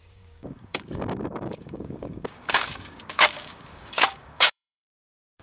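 Dry, dead wood being chopped: cracking and splintering, then four sharp strikes in quick succession. After a brief silent gap, a low steady background with one light click near the end.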